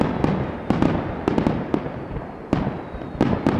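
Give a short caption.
Aerial fireworks display: a rapid, overlapping run of shell bursts and crackles.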